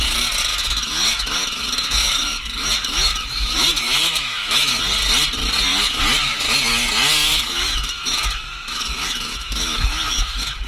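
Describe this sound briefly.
Dirt bike engine revving up and down over and over as the throttle is worked, heard from on the bike, with a low wind rumble on the microphone and the chassis clattering over bumps.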